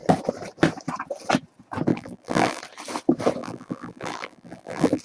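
Cardboard package being cut and torn open by hand: a run of irregular rips, scrapes and sharp clicks.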